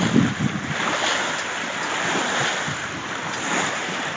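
Water rushing and splashing along the hull of a sailboat under sail, with wind buffeting the microphone in the first second.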